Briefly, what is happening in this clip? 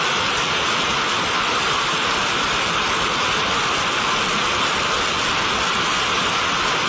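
Ares I five-segment solid rocket booster in a static test firing, mid-burn, its exhaust making a loud, steady rushing noise that does not change.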